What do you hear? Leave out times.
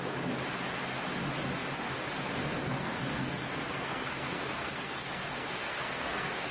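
Heavy rain pouring steadily onto the street and rooftops.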